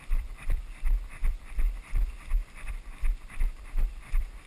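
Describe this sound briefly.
Running footsteps on a dirt forest trail.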